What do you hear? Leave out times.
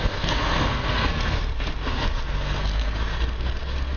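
Off-road 4x4's engine running at low speed over a rough stony track, heard from the vehicle as a steady low rumble with rattles and knocks from the rough ground.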